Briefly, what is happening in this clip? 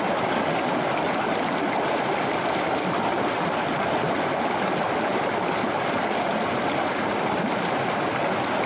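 Running water rushing in a steady, even wash that does not change.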